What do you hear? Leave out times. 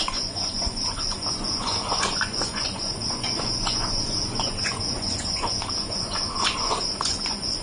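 A steady, high insect trill like a cricket's runs underneath. Scattered soft clicks, smacks and chewing come from rice and curry being eaten by hand off metal plates.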